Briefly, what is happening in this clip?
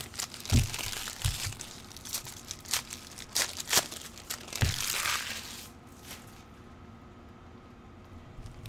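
Trading-card pack wrappers being torn open and crinkled, with dense sharp crackles and a few low thumps as boxes and cards are handled.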